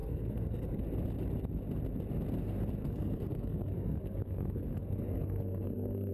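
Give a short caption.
Exhaust note of a 2010 Ford Taurus SHO's twin-turbo 3.5-litre V6 through a custom cat-back exhaust, heard at the tailpipe while driving.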